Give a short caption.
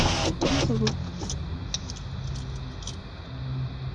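Clicks and rattles of things being handled inside a car.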